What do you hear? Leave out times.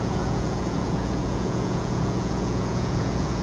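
Steady drone of a running engine holding an even pitch, with no change in level.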